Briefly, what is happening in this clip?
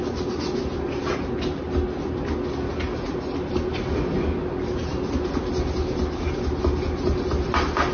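Plastic fondant smoother rubbing and pressing over fondant on a cake: soft, faint scraping over a steady low hum.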